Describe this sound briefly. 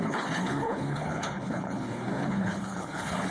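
Lifted Jeep Wrangler YJ's engine revving up and falling back again and again as it crawls up a steep rock ledge, with a few sharp knocks along the way.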